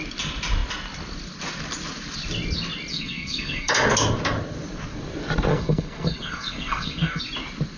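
Small birds chirping and singing repeatedly in the background. About three and a half seconds in there is a brief, loud scraping noise.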